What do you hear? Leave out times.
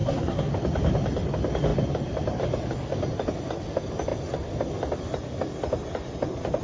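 Freight train of open and sliding-wall wagons rolling past, wheels clacking rhythmically over the rail joints.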